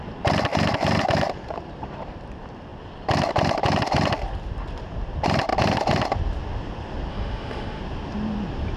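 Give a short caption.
Airsoft electric gun firing on full-auto.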